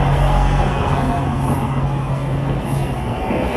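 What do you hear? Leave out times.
Road traffic.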